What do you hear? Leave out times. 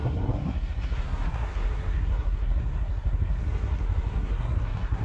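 Benelli Imperial 400's single-cylinder engine running under way as the bike slows into stopped traffic.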